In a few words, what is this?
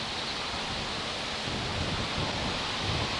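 duct tape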